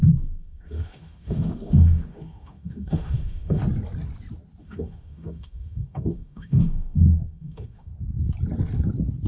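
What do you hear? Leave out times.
Indistinct voices over an uneven low rumble, with scattered sharp knocks.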